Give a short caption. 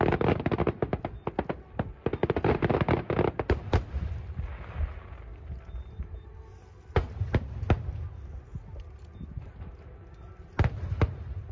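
Aerial fireworks shells bursting.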